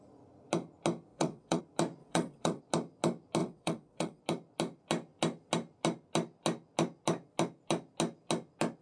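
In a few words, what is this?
hammer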